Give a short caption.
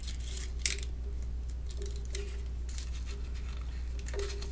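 Soft paper rustling and light taps and clicks as small paper leaf embellishments are handled and pressed onto a scrapbook page with glue dots, over a steady low hum.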